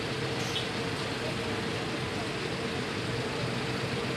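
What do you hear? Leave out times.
Steady road-traffic noise: a constant wash of running and idling vehicles, with a low hum and one steady held tone underneath.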